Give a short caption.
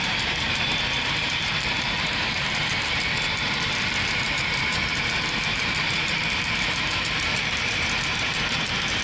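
HO scale model coal train rolling past: a long string of coal hopper cars running steadily on the track, their metal wheels making a rapid, continuous clicking under a steady running noise.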